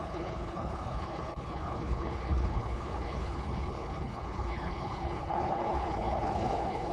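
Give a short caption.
Running noise inside a JR East E233 series commuter electric train car: a steady rumble of wheels on rail.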